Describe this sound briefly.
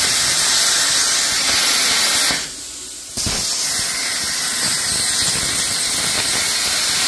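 Arccaptain plasma cutter cutting steel tubing.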